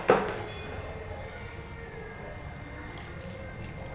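A single short click just after the start, then faint steady background noise with a thin, steady high hum.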